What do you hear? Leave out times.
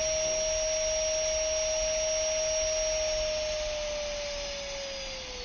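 An electric appliance motor running with a steady whine and rushing noise.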